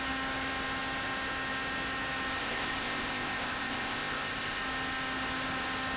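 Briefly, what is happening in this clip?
Model helicopter's engine and rotor running steadily in flight, recorded on board, with a strong steady hum and several higher tones.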